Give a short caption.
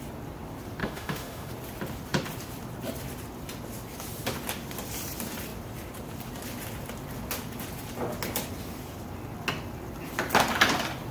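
Handling noise from cables being pulled and routed through a jet ski's hull and hood: scattered light clicks, taps and rustles.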